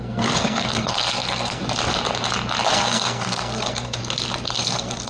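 Thin toy packaging crinkling and crackling as hands handle it and work a small accessory out of it. This is a busy run of small crackles that starts about half a second in.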